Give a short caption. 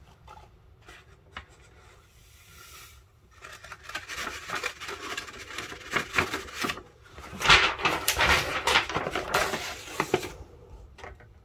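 Sheets of copy paper being lifted, folded and rustled in two stretches.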